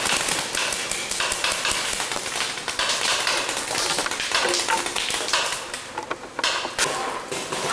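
Paintball markers popping in rapid, irregular volleys, mixed with knocks and rustling from the camcorder being carried through brush. Two louder pops stand out near the end.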